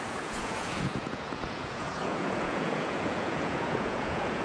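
Steady, loud rush of fast-flowing river water.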